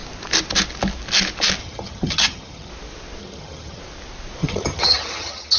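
A spoon dropping thick chocolate batter into paper liners in a metal muffin tin: a string of light clicks and knocks as the spoon touches the liner and tin. Near the end this gives way to a softer, crackly rustle.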